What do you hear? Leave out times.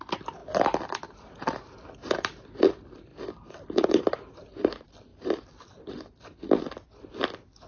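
Baked clay being bitten and chewed close to a lapel microphone.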